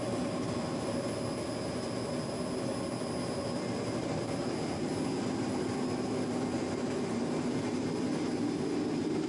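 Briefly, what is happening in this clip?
Steady running noise of a ⌀70 LDPE blown film extruder line in production, with a thin, high, steady whine over it.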